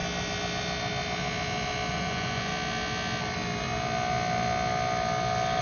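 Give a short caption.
NAVAC NP2DLM cordless 2 CFM HVAC vacuum pump starting up and running with a steady motor hum, its tone and level shifting abruptly a few times. It is pulling a vacuum on an air-conditioning line set and indoor unit, working down through the roughing stage.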